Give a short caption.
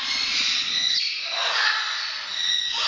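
Parrots squawking over and over, one loud call after another with brief gaps between them.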